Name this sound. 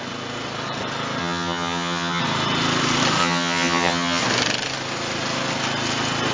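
snowblower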